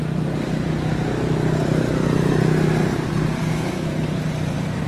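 A motor vehicle's engine running as it passes, swelling to its loudest about one and a half to two and a half seconds in and then easing off.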